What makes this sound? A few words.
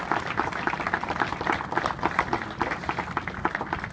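applause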